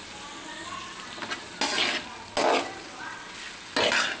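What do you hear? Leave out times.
Metal spatula stirring and scraping fried bitter gourd and tomato masala in a kadai over a soft, steady sizzle.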